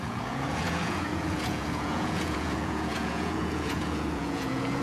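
Daihatsu 4x4 pickup's engine running under throttle at steady revs, pitch rising a little about a second in, as it strains to pull the truck out of thick clay, with a few light knocks.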